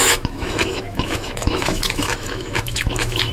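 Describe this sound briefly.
Close-up eating by hand: fingers squishing and mixing rice into oily chicken curry gravy, with wet chewing and mouth clicks.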